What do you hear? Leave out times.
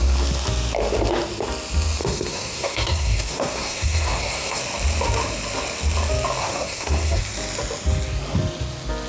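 Chopped red onion dry-frying in a non-stick pan with no oil, sizzling steadily, while a wooden spatula stirs it and scrapes and taps against the pan.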